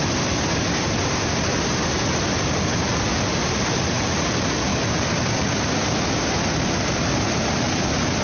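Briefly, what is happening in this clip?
The Rhine Falls, a large waterfall, with a big volume of white water pouring over rocks: a loud, steady rush of falling water that never lets up.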